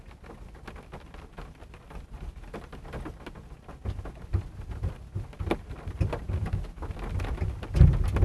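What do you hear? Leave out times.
Rain falling on a car's roof and windshield, heard from inside the car: a soft patter with many scattered single drop ticks.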